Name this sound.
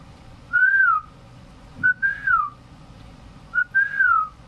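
whistle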